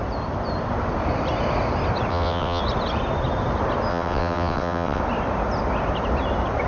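Birds chirping repeatedly over a steady rushing background noise.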